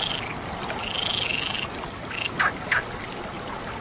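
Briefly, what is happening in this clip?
Frogs calling in a chorus of short, repeated croaks.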